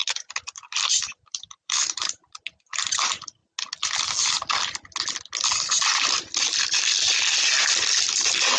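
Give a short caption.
Foil trading-card pack wrappers crinkling and tearing as packs are opened by hand.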